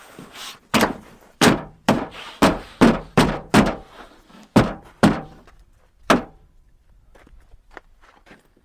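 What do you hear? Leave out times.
A plastic liftgate trim panel being pressed and thumped home by hand, its retaining clips popping into the liftgate.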